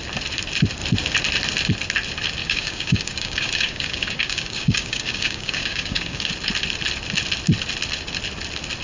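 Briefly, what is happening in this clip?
Underwater ambience heard through a camera's housing: a steady crackling hiss with scattered dull low knocks, often in twos and threes.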